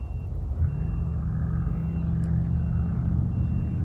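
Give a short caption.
A vehicle's reversing beeper sounding at an even pace, repeated short high beeps.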